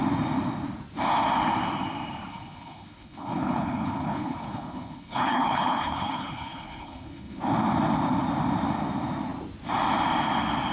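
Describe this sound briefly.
A person's slow, deep breathing, soft and audible.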